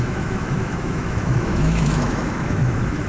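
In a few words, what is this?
vehicle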